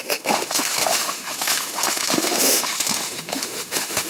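Czechoslovakian wolfdog wading through a mud puddle: irregular wet squelches and splashes of paws and body in the mud, with a brief squeak near the end.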